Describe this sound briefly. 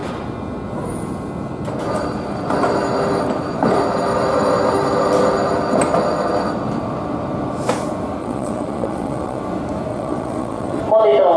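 Electric railway point machine throwing a set of points.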